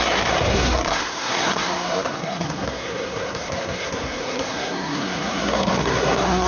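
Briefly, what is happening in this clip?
Truck doing a burnout: its engine is held at high revs that keep rising and falling, with the rear tires spinning and squealing on the pad.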